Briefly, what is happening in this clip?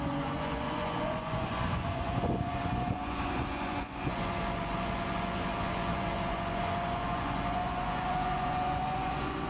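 Mobile crane's diesel engine and hydraulics running steadily under load while hoisting a patrol boat.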